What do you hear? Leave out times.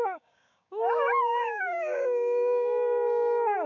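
Dog howling.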